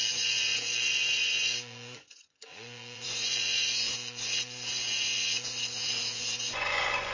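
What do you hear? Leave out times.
Scroll saw running and cutting through a small piece of moose antler.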